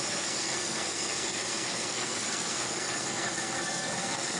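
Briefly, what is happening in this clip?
Textile spinning-mill machinery running, with ring spinning frames at work: a loud, steady whirring din with several constant tones running through it and no change.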